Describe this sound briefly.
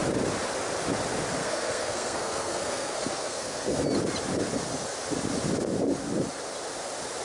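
Wind gusting on an outdoor microphone: irregular low rumbling buffets come and go over a steady hiss, with a few faint bird chirps.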